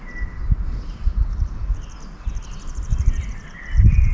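Outdoor lakeside ambience: small birds chirping, with a rapid high trill in the middle, over a soft steady hiss. Irregular low bumps and rumble on the microphone, with a louder thump about four seconds in.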